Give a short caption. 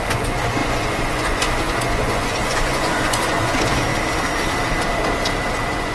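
Layered recordings of a Samsung MultiXPress printer's mechanisms, heavily reverberated to stand in for a mechanized factory: a dense, steady mechanical rumble with a constant high tone and scattered clicks throughout.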